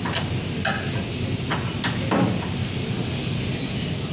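A screwdriver clicking and knocking against the blade-elevation shaft and handle hub of a SawStop table saw as the shaft is pried loose: about five sharp clicks, the loudest a little over two seconds in.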